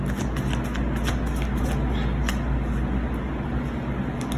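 A deck of tarot cards being shuffled by hand: an irregular run of short card clicks and flicks over a steady low hum.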